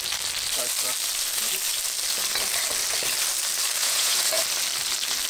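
Cornstarch-coated fish pieces sizzling as they shallow-fry in a little hot oil in a wok: a steady high hiss with scattered sharp pops of spattering oil.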